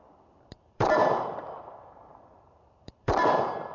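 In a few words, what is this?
pistol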